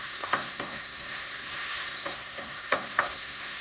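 Shrimp and sliced onion sizzling in oil in a nonstick frying pan while a spatula stirs them, with a few sharp clicks of the spatula against the pan, two of them close together about three seconds in.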